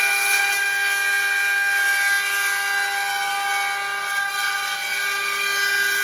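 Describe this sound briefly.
Multi-head 4-axis CNC wood router running, its row of spindles whining at a steady high pitch with overtones as they carve spiral balusters from wood blanks turning on rotary axes.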